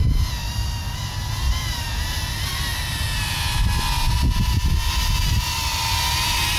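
Small FPV quadcopter's electric motors and propellers whining, the pitch wavering up and down with the throttle, over gusty wind rumbling on the microphone.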